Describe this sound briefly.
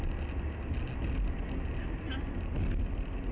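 Car driving at highway speed, heard from inside the cabin: a steady rumble of engine and tyre noise, with a few brief knocks.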